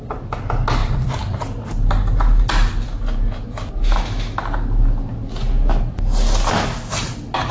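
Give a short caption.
Small Phillips screwdriver working the screws on the underside of an HP EliteBook 840 G3 laptop: irregular clicks and taps of the metal tip and the plastic case, over a steady low hum.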